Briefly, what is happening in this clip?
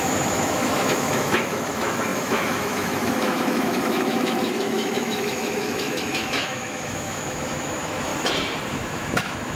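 22 kW nut butter grinding machine running steadily while grinding roasted hazelnuts into paste, with a constant high whine over its motor noise.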